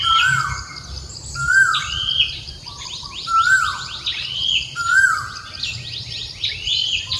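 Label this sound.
bird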